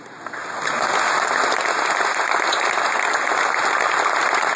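Audience applause: a few scattered claps at first, swelling about half a second in into dense, steady clapping from a large crowd.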